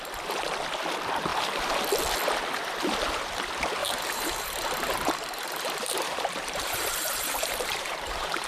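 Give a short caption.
Steady rushing, trickling water with a few faint clicks.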